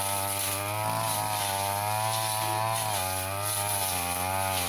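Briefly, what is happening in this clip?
Yasuka backpack brush cutter running at working speed while cutting through dense ferns, its engine note wavering up and down continuously as the load changes, with a few sharp ticks from stems being struck.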